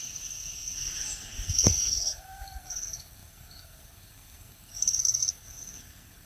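Small songbirds singing short, high, rapidly pulsed trills, several times with pauses between. A low thump about one and a half seconds in.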